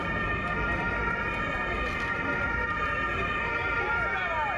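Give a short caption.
A loud, steady drone of several held tones that never change pitch.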